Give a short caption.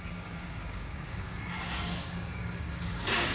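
A drum spray-painting conveyor line running with a steady mechanical rumble.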